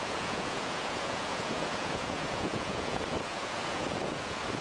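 Steady rush of the Zambezi River's water pouring over the lip of Victoria Falls, with wind buffeting the microphone.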